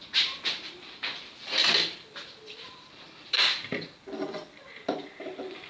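Handling noise from a plastic mixing bowl being moved about on a tiled countertop: three separate knocks and scrapes, the sharpest and loudest a little past halfway.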